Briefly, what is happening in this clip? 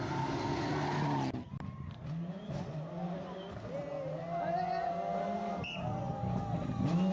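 Rally cars, including Mitsubishi Lancer Evolutions, passing at speed on a dirt stage, their engines revving up and down as the drivers lift and shift. The sound breaks off and restarts a few times as one car gives way to the next.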